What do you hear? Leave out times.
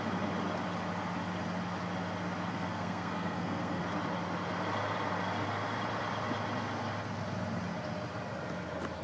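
Truck engine running at low speed with a steady low hum and road noise, heard from inside the cab.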